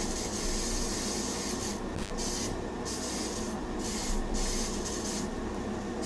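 Aerosol wax and grease remover hissing out in a string of sprays with short pauses, wetting down a plastic pistol grip. There is one sharp click about two seconds in, over a steady low hum from the portable paint booth's fan.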